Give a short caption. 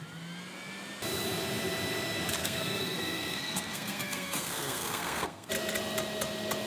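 Electric centrifugal juicer motor running as fruit and vegetables are pushed down its feed chute. Its whine drops in pitch as it takes the load, over a scatter of crackling from the produce being shredded.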